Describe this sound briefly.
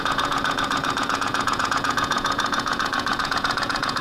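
Tin pop-pop boat running steadily with a rapid pop-pop-pop. The candle under its small boiler turns the water to steam, which puffs out the pipes and drives the boat along.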